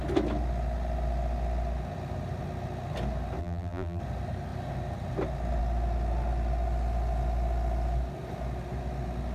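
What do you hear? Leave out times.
Takeuchi TL150 compact track loader driving and working, its diesel engine running steadily with a whine over it, rising and falling with load. A few sharp knocks now and then.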